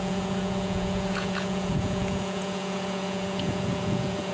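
Truck-mounted crane's diesel engine running with a steady hum while the crane holds a load aloft. A single knock sounds a little over one and a half seconds in.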